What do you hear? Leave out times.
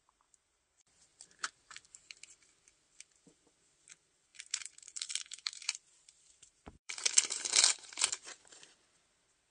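Plastic toy packaging crinkling and tearing as it is unwrapped by hand, in four bursts of crackling.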